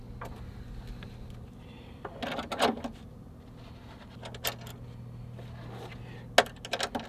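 Metal clinks and knocks as copper bus bar links are handled and fitted onto lithium battery terminal posts: a cluster of knocks about two seconds in, a single click a little later, then a sharp knock near the end followed by a quick run of clicks. A steady low hum runs underneath.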